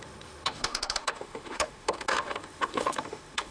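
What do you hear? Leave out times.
Small key-wound pendulum wall clock ticking softly.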